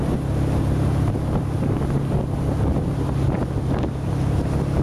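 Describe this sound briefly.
Motorboat engine running steadily at towing speed, a constant low drone, with wind buffeting the microphone and the rush of the boat's wake.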